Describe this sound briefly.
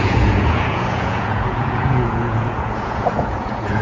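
Road traffic on the bridge's roadway.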